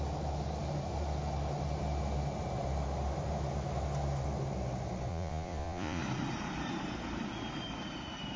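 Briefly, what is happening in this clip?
Single-engine floatplane's propeller engine running at low power as it taxis on the water.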